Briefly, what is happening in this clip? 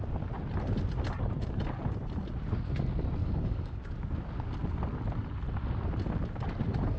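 Wind buffeting the microphone of a bike-mounted camera while riding a rough dirt trail: a steady low rumble with scattered clicks and knocks from the bike jolting over the ground.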